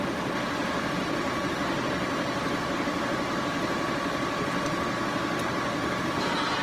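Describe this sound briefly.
Bullard vertical turret lathe running with a steady mechanical hum as its large table winds down from 57 RPM to a standstill.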